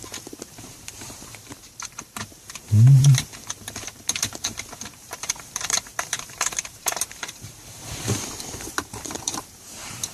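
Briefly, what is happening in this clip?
Screwdriver turning small screws into a plastic console frame: scattered light clicks, ticks and metal rattles.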